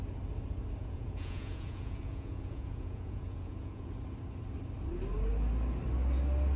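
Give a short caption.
Mercedes-Benz OM926 inline-six diesel of an OH1830LE bus, heard inside the passenger cabin, running steadily under way.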